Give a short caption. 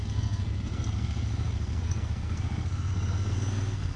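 Royal Enfield Interceptor 650's parallel-twin engine running steadily under way, with road and wind noise.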